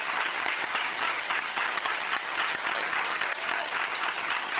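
Crowd applauding: dense, steady clapping from many hands.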